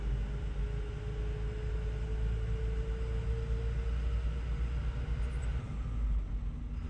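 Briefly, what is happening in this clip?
Diesel truck engine and road noise heard from inside the cab while cruising on the highway.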